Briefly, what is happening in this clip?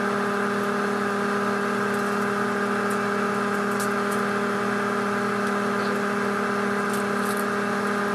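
Electric motor humming steadily at one unchanging pitch, with a few faint light clicks now and then.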